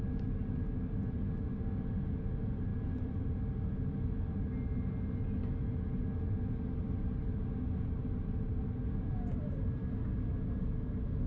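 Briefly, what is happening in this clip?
Airbus A350 cabin noise.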